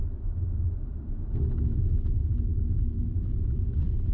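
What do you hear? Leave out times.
A car being driven.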